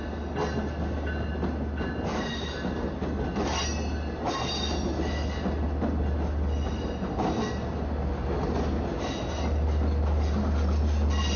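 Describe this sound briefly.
Level crossing bell ringing while a Long Island Rail Road commuter train approaches.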